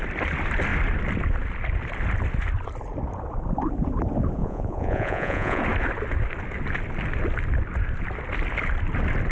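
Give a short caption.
Seawater rushing and splashing around a surfboard close to a board-mounted action camera, as the surfer comes through broken whitewater and paddles by hand.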